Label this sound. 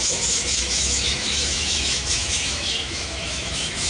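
scratching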